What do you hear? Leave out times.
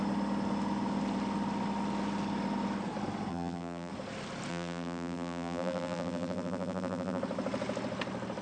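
Boat engine running steadily.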